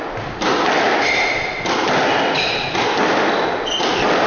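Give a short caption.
Squash rally: the ball struck by rackets and smacking off the court walls in repeated sharp hits, with short squeaks of court shoes on the wooden floor.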